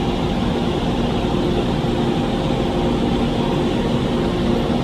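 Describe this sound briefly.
Brandt KD66 edgebander running, with its dust extraction, as a steady mechanical hum carrying several steady tones.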